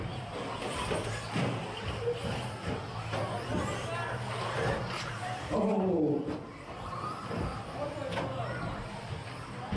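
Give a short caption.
Several 1/10-scale electric stadium trucks with 13.5-turn brushless motors racing on an indoor carpet track. A busy, continuous mix of motor whine and tyre noise runs throughout, broken by frequent short clicks and knocks from landings and hits.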